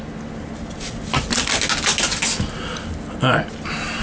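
A quick run of sharp clicks and taps, about a second and a half long, from thick trading cards being handled and shuffled in gloved hands.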